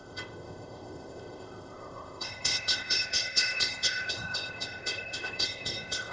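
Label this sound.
crossing bell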